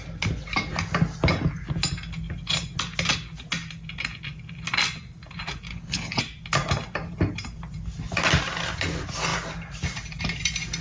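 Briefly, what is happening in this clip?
Steel bolts, nuts and washers clinking and rattling as they are fitted by hand, while the winch body and steel hitch-mount plate knock and scrape against each other. The clicks come irregularly, in several short bouts of handling.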